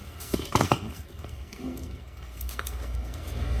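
Used power tools being handled on cardboard: a few knocks and clatters about half a second to a second in, then faint handling ticks over a low steady rumble.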